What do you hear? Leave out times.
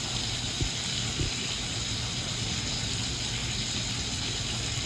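Bacon strips sizzling in a hot pan, a steady hiss.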